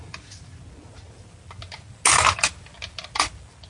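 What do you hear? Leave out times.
Pliers working a special bolt out of a Mercedes GL450 seatbelt retractor's metal frame: about six sharp metallic clicks and snaps, irregularly spaced, as the jaws grip and twist the bolt.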